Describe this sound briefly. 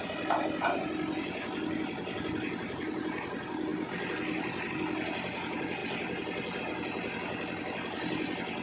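Road roller's engine running with an even pulse.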